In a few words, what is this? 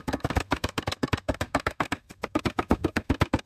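knocking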